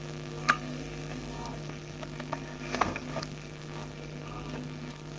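Steady electrical mains hum, with a sharp click about half a second in and a few softer knocks about two and a half seconds in as the mosquito racket and its charging lead are handled.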